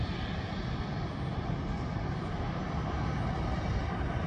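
Twin turbofan jet engines of a Boeing 767-300ER airliner running at high power as it rolls along the runway. The noise is steady and grows a little louder in the second half.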